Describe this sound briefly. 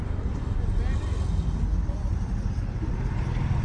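Street ambience of motor traffic running close by, with indistinct voices.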